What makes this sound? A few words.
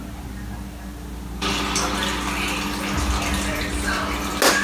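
knock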